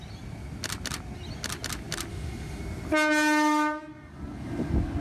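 Horn of the heritage Red Set electric train, one steady blast of about a second, about three seconds in, as the train creeps slowly through the platform. Before it come a few sharp clicks over the low rumble of the train, and the rumble carries on after the horn.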